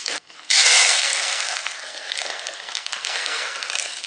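Dry lentils poured from their plastic bag into a plastic storage container: a sudden loud rush of grains about a second in that slowly thins out as the pour goes on. The plastic bag crinkles briefly before the pour.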